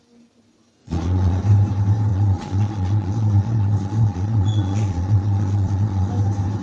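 A steady low mechanical hum, like a motor or appliance running, that starts suddenly about a second in and holds at an even level.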